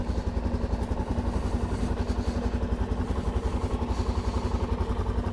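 Motorcycle engine idling steadily with an even, rapid pulse, running without choke just after starting on the first try.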